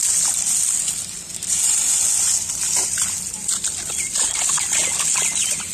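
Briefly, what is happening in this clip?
Hands digging and squelching in wet, waterlogged mud at a mud crab burrow, under a steady high-pitched drone.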